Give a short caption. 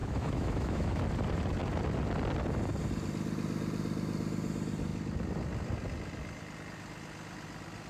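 Cummins ISB 6.7 inline-six turbodiesel running.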